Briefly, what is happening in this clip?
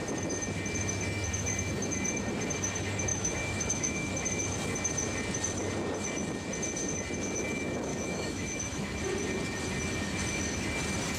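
Freight train cars rolling past: a steady rumble of steel wheels on the rails, with a thin, high-pitched wheel squeal held over it.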